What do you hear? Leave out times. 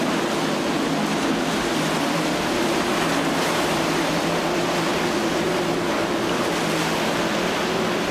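Outboard boats running at speed through rough inlet water: a steady engine drone under loud rushing spray and wave wash, with wind noise on the microphone.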